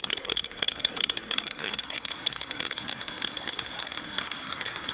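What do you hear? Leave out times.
Rapid fingernail tapping on a glass sea turtle coaster, held close to the microphone.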